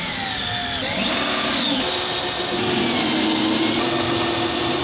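Cordless drill driving a screw into the wooden table frame, its motor whining without a break. The pitch rises about a second in and eases back down a second later, then holds steady.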